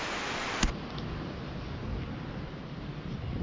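A click about half a second in, then a steady rushing noise of wind on the microphone and white water pouring through a canal spillway.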